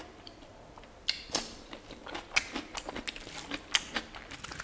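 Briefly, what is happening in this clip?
Close-miked chewing and biting of spicy pork curry with rice.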